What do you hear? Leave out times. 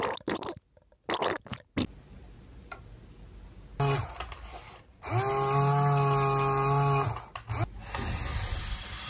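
Small plastic toys being handled and set down, with scattered sharp clicks and taps.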